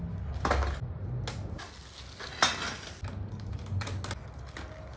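Metal parts of a wheel chock clinking and knocking together as it is unwrapped and assembled by hand, with packaging rustling. The handling is irregular, with the sharpest knock just under two and a half seconds in.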